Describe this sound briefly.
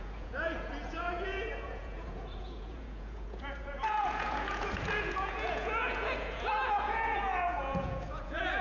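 Live football match sound: indistinct calls and shouts from players and a small crowd, with a few sharp thuds of the ball being kicked.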